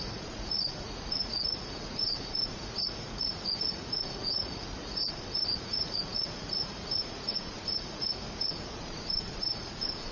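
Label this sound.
cricket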